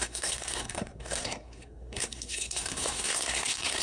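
Packaging crinkling and rustling as hands unwrap and handle small doll accessories, in short irregular crackles with a brief pause about a second in.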